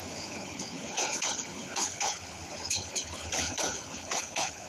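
Passenger coaches of the Titas Commuter train rolling past close by: a steady low rumble with the wheels knocking over rail joints, the knocks coming in pairs about a quarter second apart.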